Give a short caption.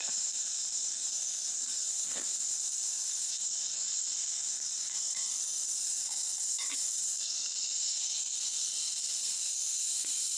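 Steady high-pitched drone of an insect chorus in forest, changing abruptly in level at several points. A few sharp clicks of chopsticks and cookware.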